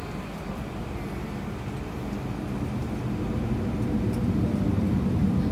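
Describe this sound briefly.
Airbus A320 jet engines heard from inside the cabin.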